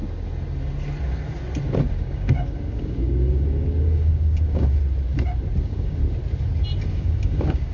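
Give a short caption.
Car engine and road rumble heard from inside the cabin while driving on wet streets. The engine's pitch rises and falls slowly with changes in speed, and sharp clicks are scattered throughout.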